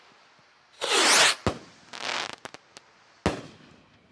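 Firework rockets: a rushing whoosh of a rocket taking off about a second in, a few small crackles, then a single sharp bang of a rocket bursting near the end.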